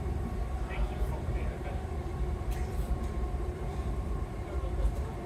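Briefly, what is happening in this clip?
Interior running noise of a Class 508 electric multiple unit under way: a continuous rumble of wheels on rail with a steady hum, broken by scattered sharp clicks from the track.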